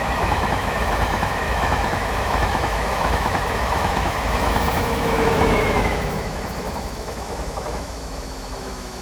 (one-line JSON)
{"title": "民富路三段, Yangmei Dist. - in the railroad track side", "date": "2017-08-12 16:00:00", "description": "in the railroad track side, traffic sound, birds sound, Cicada cry, The train runs through\nZoom H2n MS+XY", "latitude": "24.93", "longitude": "121.10", "altitude": "122", "timezone": "Asia/Taipei"}